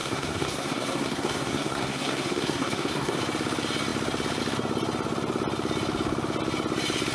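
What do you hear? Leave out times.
Single-cylinder diesel engine of a two-wheel hand tractor running steadily under load while ploughing deep paddy mud.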